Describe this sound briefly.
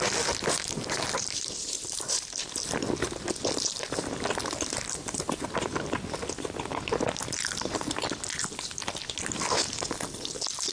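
Close-miked eating: biting and chewing a tiger-skin purple rice bread roll, a steady irregular run of small crackly mouth clicks and soft chewing sounds.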